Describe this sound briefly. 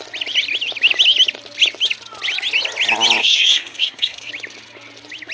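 Two-day-old goslings peeping continuously, many rapid high chirps overlapping as they feed.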